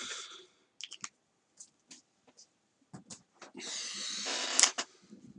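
Fineliner pen strokes scratching across paper: a short stroke at the start and a longer one about three and a half seconds in, with scattered small clicks and taps between and a sharp tap near the end of the longer stroke.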